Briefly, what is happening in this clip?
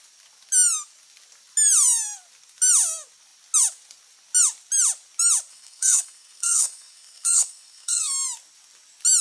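Traditional hand-held deer call blown by mouth.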